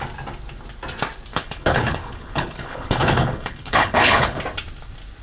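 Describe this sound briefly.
Isaki (threeline grunt) fillets, bacon and corn frying in foaming butter over high heat, sizzling and spattering, with louder surges several times. Short clinks of metal against the pan come through.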